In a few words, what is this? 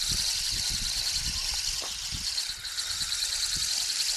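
insects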